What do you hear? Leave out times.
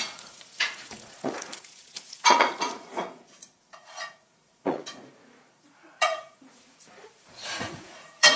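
Kitchen clatter: a utensil knocking and scraping in a frying pan and crockery clinking.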